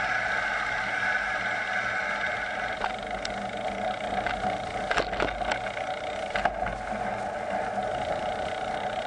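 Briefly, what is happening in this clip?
Bicycle riding noise: tyres rolling and wind on the camera, under a steady whine.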